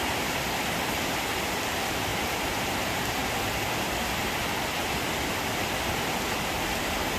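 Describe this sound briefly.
Steady rain falling on trees and foliage, an even, unbroken hiss with no single drops or other events standing out.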